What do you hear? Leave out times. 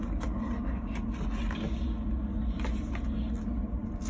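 Steady low rumble of a moving train heard inside the carriage, with paper crackling, scraping and sharp clicks as the string and paper wrapper come off a boxed railway bento and the lid is lifted.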